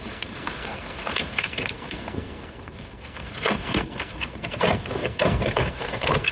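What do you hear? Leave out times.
Hands and tools working on a car: scattered clicks, knocks and clanks.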